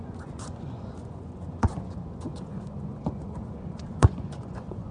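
Basketball bouncing on an outdoor hard court: a few irregular sharp thuds, the loudest about one and a half seconds in and again about four seconds in, with lighter ones between.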